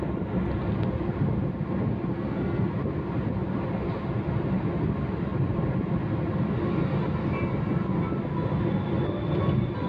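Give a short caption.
Steady road and engine noise inside a moving car's cabin at highway speed, an even low rumble throughout.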